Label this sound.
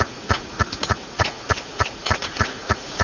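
computer keyboard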